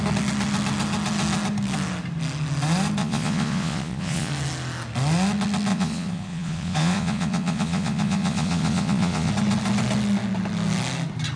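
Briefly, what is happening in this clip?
Several four-cylinder demolition derby cars revving hard, their engines rising and falling in pitch over and over and overlapping as they push and ram into each other.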